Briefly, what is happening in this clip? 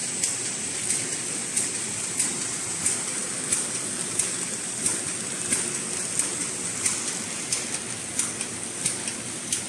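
Automatic twisted-rope-handle paper bag machine running: a steady mechanical whir and high hiss.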